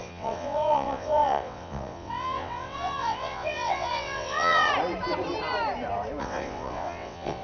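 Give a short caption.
High-pitched voices of players calling and cheering around the field.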